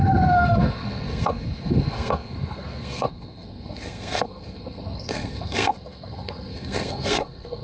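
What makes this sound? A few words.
rooster, knife chopping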